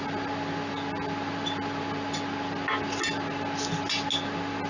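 A handful of short metallic clinks and taps as a black aluminium extrusion is fitted against the Prusa i3 MK3S's aluminium frame, clustered in the second half, over a steady faint hum.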